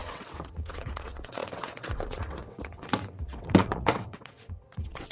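Brown paper mailer envelope being handled and opened by hand: paper rustling and crinkling, with a few louder crackles about three and a half seconds in as the contents are pulled out.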